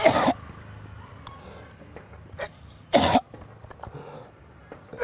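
A man gagging and coughing in short, loud bursts: one right at the start, another about three seconds in and a smaller one near the end. He is retching, nauseated by a foul cooking smell.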